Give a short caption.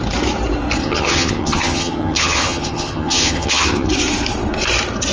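Scissors snipping and scraping through a sheet of paper in a continuous spiral cut: many short, irregular snips, with the paper rustling as it is turned.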